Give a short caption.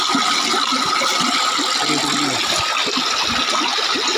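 Shallow stream water running and splashing over rocks and stones, a steady rushing noise.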